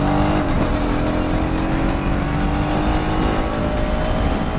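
Kawasaki Z900's inline-four engine on its stock exhaust, accelerating hard. Its note breaks briefly about half a second in, then climbs steadily in pitch over heavy wind rush on the microphone.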